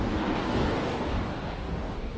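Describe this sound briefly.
Small waves breaking and washing up a sandy beach, with wind buffeting the microphone.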